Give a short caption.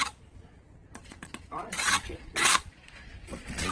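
Steel brick trowel scraping and cutting wet mortar on blue engineering bricks as they are buttered and laid: a series of short scrapes and clinks of steel on brick.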